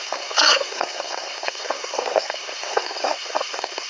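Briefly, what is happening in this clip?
Close, faint wet clicks and smacks of lips and a lipstick applicator wand while lipstick is put on.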